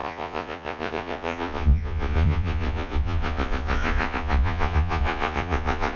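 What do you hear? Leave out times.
LMS Stanier Black Five 4-6-0 No. 45231, a two-cylinder steam locomotive, working hard up a bank.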